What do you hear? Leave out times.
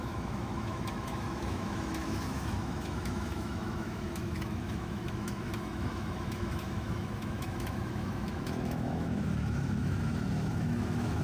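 Street traffic.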